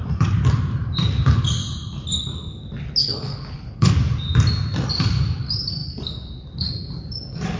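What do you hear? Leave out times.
A basketball being dribbled and bouncing on a hardwood gym floor, with many short high-pitched sneaker squeaks and players' voices in the gym.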